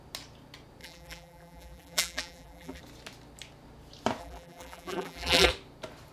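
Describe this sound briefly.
Small plastic clicks and taps of a smartphone being taken apart by hand, its casing and parts pried and handled.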